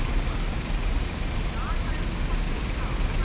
平安公園, 大安區, Taipei City - Footsteps and Traffic Sound
End of working hours, Footsteps and Traffic Sound
28 July 2015, 18:30